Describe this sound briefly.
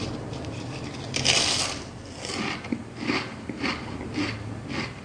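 A person biting into and chewing Pringles potato crisps.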